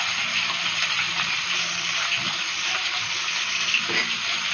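Pieces of rohu fish frying in very hot oil in a kadhai over a high flame: a steady sizzle with small crackles.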